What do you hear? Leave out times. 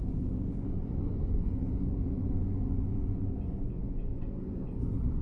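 Inside a Mercedes-Benz Citaro G C2 articulated city bus under way: steady engine and drivetrain rumble with road noise, the engine pitch shifting up and down a few times.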